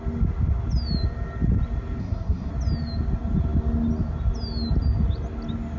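Wind buffeting the microphone in irregular gusts over a steady hum of several pitches from the solar facility's equipment. A bird gives a short down-slurred whistle three times, about every two seconds.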